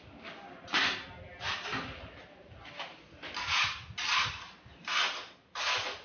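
Notched steel trowel scraping wet tile adhesive on a wall, in about seven short strokes at irregular intervals.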